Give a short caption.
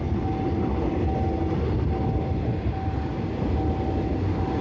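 Level-crossing warning signal beeping in a steady pulse.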